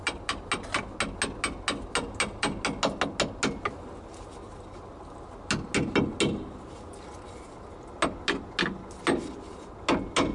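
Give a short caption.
New brake pads being fitted into the caliper bracket of a Lada Zhiguli front brake: a few single metallic knocks.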